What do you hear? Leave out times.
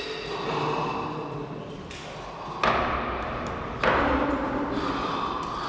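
About five separate hammer blows on the wooden cross, irregularly spaced, each ringing out with echo: staged nailing in a crucifixion scene.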